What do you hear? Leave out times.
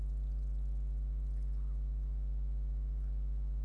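Steady low electrical hum at about 50 Hz with a buzz of higher overtones, unchanging throughout: mains hum on the recording.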